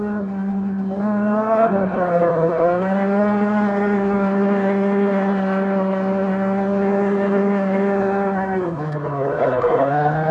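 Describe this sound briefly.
Toyota AE86 Trueno's 4A-GE twin-cam four-cylinder engine heard from inside the cabin.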